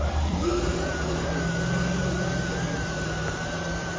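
Electric drive of a radio-controlled Zetros 6x6 truck whining steadily as it drives through grass, with a slightly wavering high tone over a lower hum; it starts under a second in and eases off near the end.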